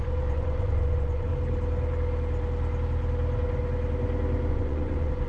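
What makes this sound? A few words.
boat engine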